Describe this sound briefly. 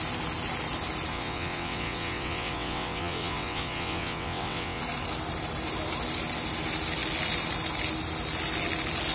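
A fire hose spraying water onto a burnt truck cab, a steady hiss, over an engine running steadily underneath.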